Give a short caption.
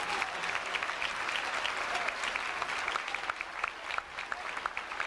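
Audience applauding.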